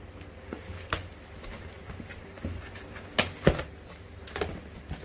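Cardboard shipping box being opened by hand: scattered taps, knocks and scrapes of the cardboard as the flaps are pulled open, the loudest two knocks about three and a half seconds in.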